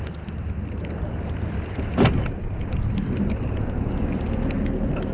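Steady low rumble aboard a small open fishing boat at sea, with faint scattered ticks and one sharper knock about two seconds in.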